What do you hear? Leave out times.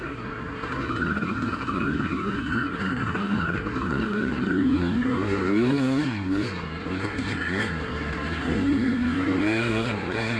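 Honda CR250R's 250 cc two-stroke single-cylinder engine, heard from on the bike as it is ridden, revving up and falling back again over and over.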